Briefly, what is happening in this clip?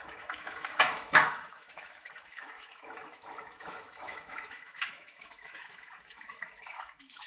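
Steady running water with a dog splashing in a metal basin of water.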